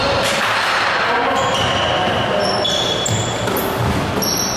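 Basketball sneakers squeaking on a hardwood gym floor in short, high-pitched chirps at several different pitches, with a basketball bouncing and players' feet thudding underneath.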